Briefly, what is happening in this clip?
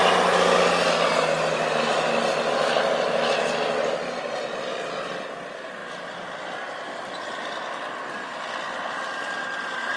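Steiger PTA-325 Panther III four-wheel-drive tractor's 325 hp diesel engine running steadily under load as it pulls a strip-till bar through the field.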